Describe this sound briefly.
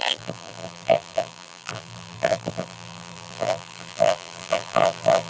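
Chef's knife slicing mushrooms on a bamboo cutting board.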